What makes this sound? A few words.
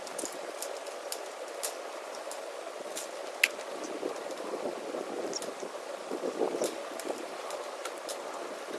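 fence work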